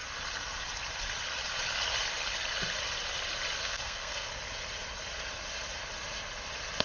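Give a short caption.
Tri-tip steaks sizzling in a cast-iron skillet over a campfire: a steady frying hiss.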